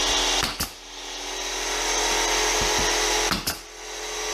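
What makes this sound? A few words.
air compressor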